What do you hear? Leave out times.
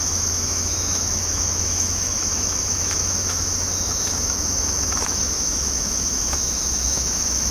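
Steady, high-pitched chorus of insects.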